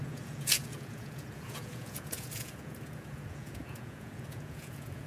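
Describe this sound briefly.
Scattered small clicks and taps of hands and a part knocking against a car's radiator core support while a block-off plate is fitted and marked.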